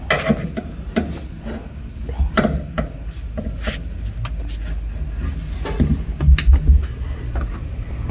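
Scattered scrapes, rubs and small clicks of a hand tool and hands working a rubber windshield seal onto the glass edge, with a few dull low thumps about six and a half seconds in, the loudest part.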